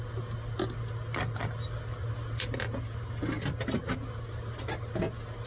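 Screw cap being unscrewed and taken off a plastic bottle of photopolymer resin: a scatter of small clicks and knocks, the sharpest nearly two and a half seconds in, over a steady low hum.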